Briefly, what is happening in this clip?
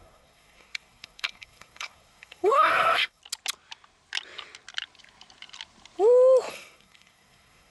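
Light clicks and taps of a mussel shell being handled and pried open by hand.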